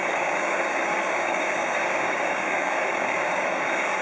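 Boeing 747-8F freighter taxiing, its four GEnx-2B turbofans running at taxi power: a steady, even jet noise with no break.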